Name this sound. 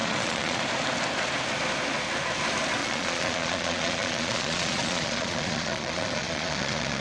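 tractor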